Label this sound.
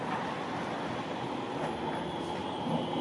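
tram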